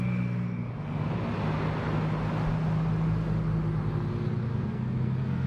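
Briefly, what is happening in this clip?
McLaren sports cars' twin-turbo V8 engines running as the cars pull away and drive past on a street, heard in several cut-together clips.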